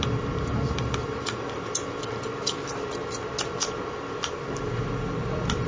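A small screwdriver working a screw at the heatsink of a TV power-supply board: a run of sharp, irregular clicks, thickest from about one and a half to four seconds in, with a few more near the end.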